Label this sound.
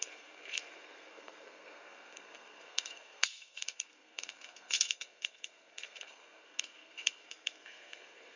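fire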